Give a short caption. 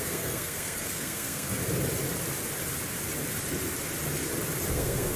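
Heavy rain falling steadily, with long low rolls of thunder that swell and fade several times.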